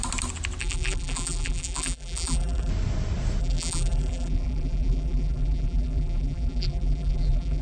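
Typing on a computer keyboard: a quick run of key presses for about two seconds, as a Wi-Fi password is typed in. Then a couple of separate single clicks, over a low steady hum.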